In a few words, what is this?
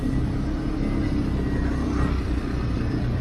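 ATV engine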